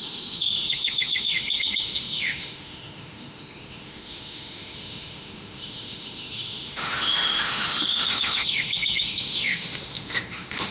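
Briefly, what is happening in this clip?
A songbird chirping and singing in repeated fast, high trills.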